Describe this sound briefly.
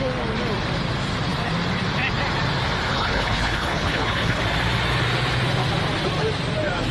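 Vehicle horns honking at a blocked road.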